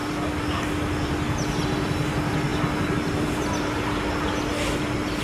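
Outdoor ambience: a steady low hum over a rumbling background, with faint, short chirps of small birds now and then.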